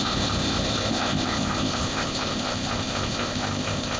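Heavy diesel engines of a Mitsubishi Fuso dump truck and a motor grader idling steadily.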